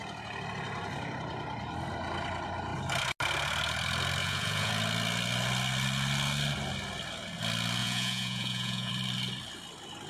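Two Swaraj tractors, an 855 and a 744 XT, pulling against each other in a tug-of-war, their diesel engines labouring under full throttle. The engine note climbs, dips briefly about halfway through, picks up again and eases off near the end.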